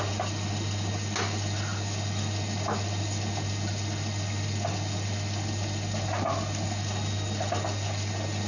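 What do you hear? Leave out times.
Hotpoint Aquarius WMF520P washing machine drum turning slowly through its wash, with a steady hum and irregular sharp clicks and clunks, the noise of a faulty drum spider.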